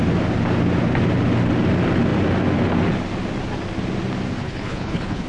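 Steady drone of an airliner's engines and airflow in flight, with a low hum underneath. It drops to a lower level about two and a half seconds in.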